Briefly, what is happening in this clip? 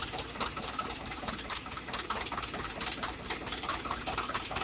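Tractor's diesel engine running with a steady, rhythmic clatter while the tractor drives along.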